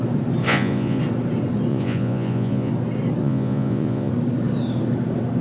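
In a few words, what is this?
birds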